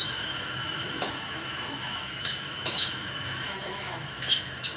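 Light clinks of a cooking utensil against a pan on the stove, about six short taps scattered through, over a faint steady hum.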